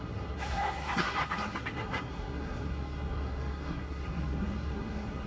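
A vehicle horn sounds once, a steady held tone lasting about a second and a half, starting about half a second in, over the steady low rumble of city street traffic.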